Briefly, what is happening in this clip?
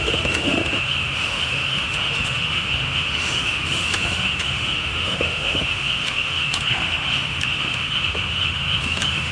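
A dense, continuous chorus of frogs calling, with a low hum beneath and a few light clicks and knocks scattered through it.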